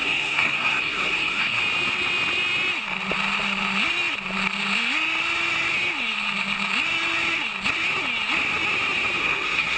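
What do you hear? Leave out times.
HPI Savage X 4.6 nitro RC monster truck's small two-stroke glow engine revving up and down over and over as it is driven, with quick throttle blips and short stretches held at steady high revs. Heard up close from a camera mounted on the truck.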